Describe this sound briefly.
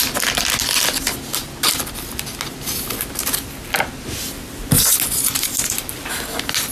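Football trading cards being flipped through by hand, with the crinkle of foil trading-card pack wrappers.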